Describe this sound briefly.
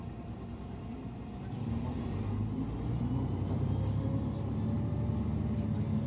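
GolAZ-5225 city bus heard from inside the passenger cabin: the engine idles at a stop.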